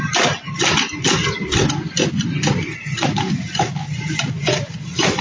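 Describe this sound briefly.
A small hand tool digging into loose garden soil for planting.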